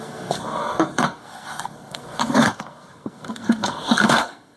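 Lid of an electric pressure cooker being set onto the stainless pot and turned into place: a few light clicks and knocks, with a short cluster near the end.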